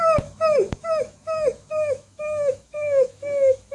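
Fluffy husky-type puppy giving a run of short howling calls, about two a second, each dropping in pitch. The calls grow quieter and flatter as they go, and a couple of sharp clicks sound in the first second.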